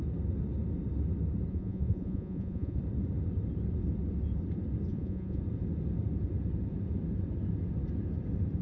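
Steady cabin rumble of an Airbus A320 climbing after takeoff, heard from a window seat over the wing: engines at climb power and rushing airflow, with a faint steady engine whine above the deep roar.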